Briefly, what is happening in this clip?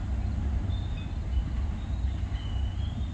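Low, steady rumble of a LORAM ballast train rolling slowly away around a curve.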